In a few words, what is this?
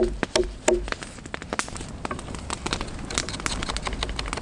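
knife on wood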